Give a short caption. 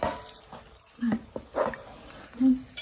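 Wooden spatula knocking and scraping against a nonstick frying pan while stirring thick, sticky dough.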